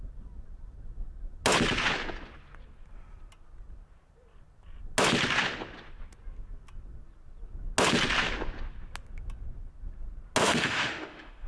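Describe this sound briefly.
Soviet SKS semi-automatic rifle firing 7.62x39 Romanian steel-case surplus.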